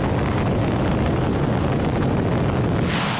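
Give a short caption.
KTM RC 390's single-cylinder engine pulling at high road speed, with heavy wind rush on the microphone.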